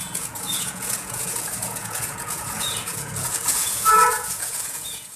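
Aluminium foil crinkling and rustling as it is folded and rolled up by hand. About four seconds in, a brief pitched sound stands out as the loudest moment.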